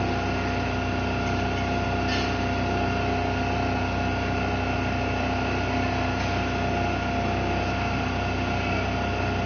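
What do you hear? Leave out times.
Industrial frying-line machinery running: conveyor drives and electric motors give a steady hum of several held tones, with a few faint clicks.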